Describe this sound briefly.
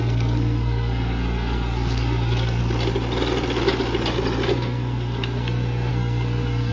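An engine running steadily at an even speed.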